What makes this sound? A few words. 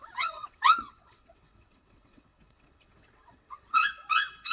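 puppy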